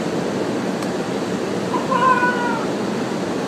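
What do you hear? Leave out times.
Mountain waterfall pouring into a rocky plunge pool, a steady rush of churning water.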